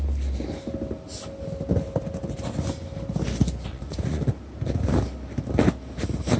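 Footsteps crunching in packed snow, an irregular series of steps, with a low rumble on the microphone near the start.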